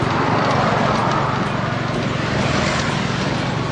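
Tuk-tuk's engine running steadily as it drives along a road, with road and wind noise.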